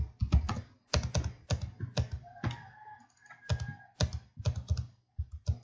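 Computer keyboard being typed on: a quick, uneven run of key clicks as a command is entered.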